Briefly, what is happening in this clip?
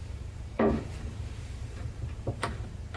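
Glass chimney cylinder and burner of a small tabletop bioethanol fireplace being handled, giving several sharp knocks and clunks against the table.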